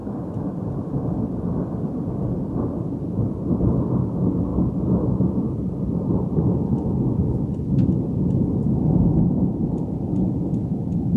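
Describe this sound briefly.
Two long peals of thunder rumbling low.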